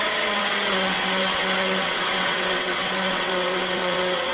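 Countertop blender running steadily as it blends a creamy walnut sauce (nogada). It cuts out for a split second right at the start, then starts up again.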